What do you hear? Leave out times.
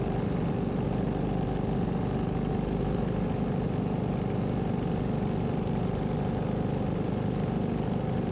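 Racing go-kart engines idling steadily while the karts stand still, with no revving.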